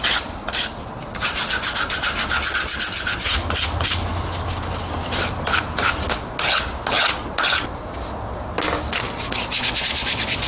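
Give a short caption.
Hand sanding of small wooden sticks with coarse 80-grit sandpaper, to break the sharp corners of the cut pieces. Quick, scratchy back-and-forth strokes come in several spells with short pauses between them.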